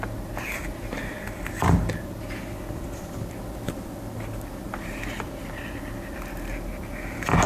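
Two sharp knocks about six seconds apart, with faint clicks and light rustling between them, from a hand handling the TomTom sat-nav units on a desk.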